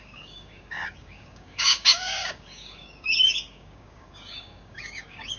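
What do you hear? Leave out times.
A mixed flock of birds, rainbow lorikeets among them, calling without a break: quick, arching chirps one after another.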